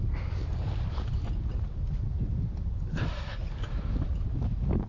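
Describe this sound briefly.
Steady wind rumble buffeting the microphone out on open water, with sea washing along the side of the boat's hull. Indistinct voices call out now and then.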